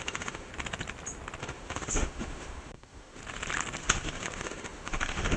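Troupials bathing in a shallow pool: faint bouts of quick splashing and wing-fluttering in the water, several times over, the longest near the end.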